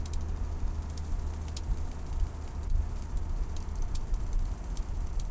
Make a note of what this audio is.
reel to reel tape machine start stop rewind spinout flappy smaller reel
reel, start, rewind, spinout, stop, flappy